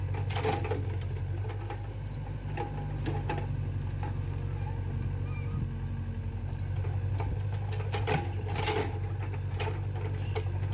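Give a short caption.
Volvo EC55B mini excavator's diesel engine running steadily while it works, with frequent knocks and clanks from the bucket and boom as it scoops and drops wet mud.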